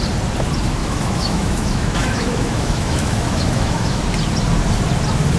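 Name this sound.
outdoor ambience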